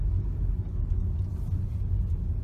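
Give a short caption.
Low, steady rumble of a car driving slowly, heard from inside the cabin.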